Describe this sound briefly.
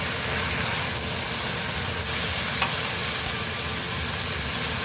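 Water spinach stir-frying in a hot pan: steady sizzling with the rustle and scrape of a wooden spatula tossing the greens.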